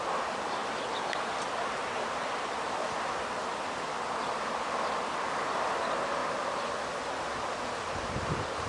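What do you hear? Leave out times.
A swarm of honeybees buzzing in a steady dense hum as the swarm is being taken down from a tree branch.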